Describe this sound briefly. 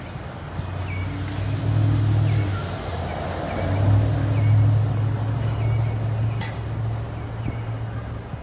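Outdoor ambience.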